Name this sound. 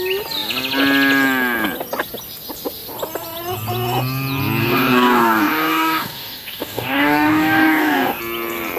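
cow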